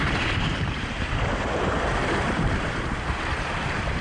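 Wind buffeting the microphone over water rushing and splashing past an inflatable dinghy's hull as it is towed along.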